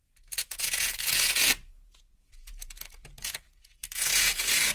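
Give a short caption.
Velcro strips being ripped apart with a crisp, crackly tearing sound.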